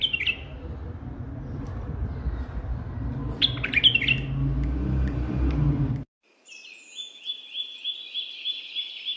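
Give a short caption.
White-eared bulbul singing.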